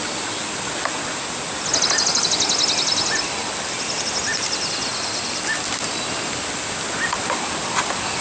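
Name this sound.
songbird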